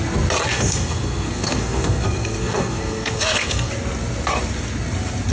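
A metal spoon stirring a sauce of sausage and onions in a frying pan, knocking and scraping against the pan at uneven intervals over a steady sizzle.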